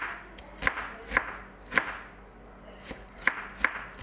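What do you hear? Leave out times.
Chef's knife chopping red onion on a cutting board.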